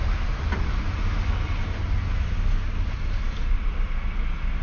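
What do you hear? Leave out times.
Tour coach's engine running, a steady low rumble with a light hiss over it.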